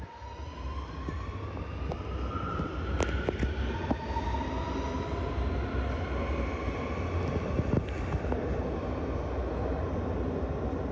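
Six-car metro train running past close by, a strong low rumble under a motor whine that rises in pitch as it speeds up, with a few sharp clicks along the way.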